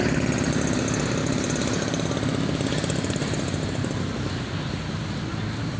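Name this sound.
engine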